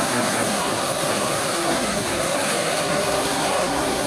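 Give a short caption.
Hitachi hydraulic excavator's diesel engine running steadily while it loads sand into a dump truck.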